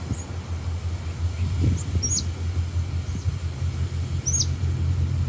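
Outdoor ambience: a few short, high bird chirps, the two clearest falling in pitch, about two and four and a half seconds in, over a steady low rumble.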